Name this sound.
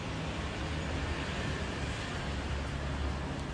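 traffic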